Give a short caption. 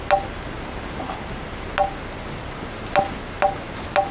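Eurasian nuthatch pecking seeds on wooden deck boards: six sharp beak taps, irregularly spaced.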